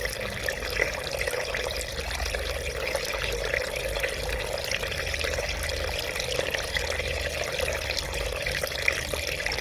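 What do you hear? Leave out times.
A small mountain stream running and splashing over rocks: a steady, even rush of water.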